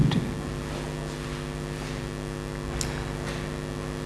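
Steady electrical mains hum. A brief dull thump comes just after the start, and a faint click follows about three seconds in.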